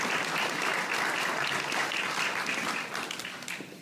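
Dinner audience applauding, the clapping dying away near the end.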